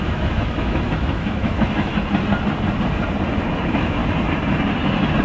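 Freight cars of a mixed freight train rolling past: a steady noise of steel wheels on the rails, with faint clicks as the wheels cross rail joints.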